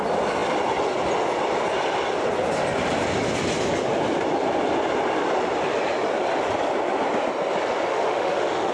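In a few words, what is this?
freight train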